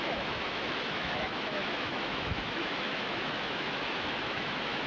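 Steady rushing noise at an even level, with faint voices in it.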